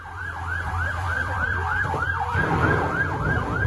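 A siren in a fast rise-and-fall yelp, about three to four cycles a second, starting abruptly, over a low steady hum.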